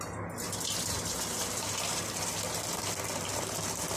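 Hot water pouring from a kettle into a metal basin: a steady splashing gush that starts about half a second in.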